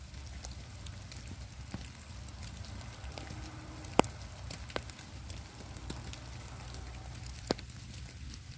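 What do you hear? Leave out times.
Wet snowfall landing on a stone boulder and the leaf litter around it: irregular light ticks and taps, dense and uneven, over a steady soft hiss.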